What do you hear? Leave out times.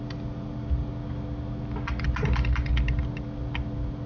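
Computer keyboard and mouse clicks.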